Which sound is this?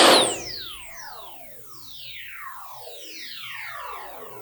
Sound effects > Other
Bathroom impulse response 1
Impulse response of the main bathroom in my house. Medium, tile walls and floor. (Speaker was placed in the shower box.)
bathroom, convolution, ir, reverb, reverberation